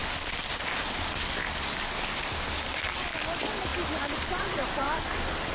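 Outdoor ambience: a steady hiss with faint voices in the background and a few light clicks.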